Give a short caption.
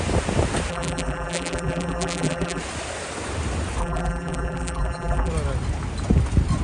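Outdoor ambience of rushing river water and wind on the microphone, with people's voices in the background and scattered short knocks.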